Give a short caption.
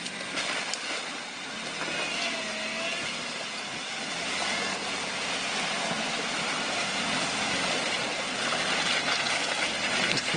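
Jeep Wrangler engine running at low speed as it crawls through a water-filled mud rut, tyres splashing through water and mud, growing louder as it approaches.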